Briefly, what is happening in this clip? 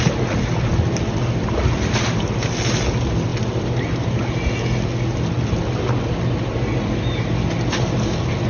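Asian elephant's trunk splashing in a muddy puddle, several brief splashes, over a steady low motor-like hum.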